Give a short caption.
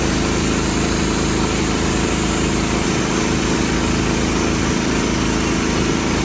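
Small engine running steadily, with an air tool grinding rust out of the grooves of steel forklift split rims.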